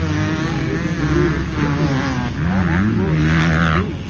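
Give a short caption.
Several motocross dirt bikes racing on a dirt track, engines revving up and down as they pass, jump and change gear.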